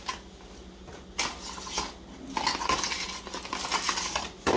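A small cardboard product box being unpacked by hand: paper rustling and the box clicking and tapping as it is handled, with a louder thump near the end.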